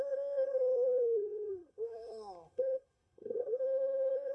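Puter pelung dove (Streptopelia risoria) giving its long coo. A loud, steady held note drops in pitch at its end, then comes a quick rolling phrase of falling notes and a short note. A second long held note starts about three and a half seconds in.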